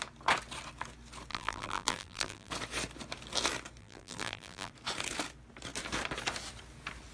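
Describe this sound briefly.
Small safety scissors snipping into a sheet of printer paper, with the paper rustling and crinkling as it is bent and handled.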